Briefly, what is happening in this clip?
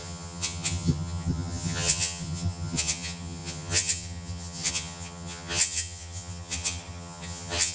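Come-along hand winch being cranked under load.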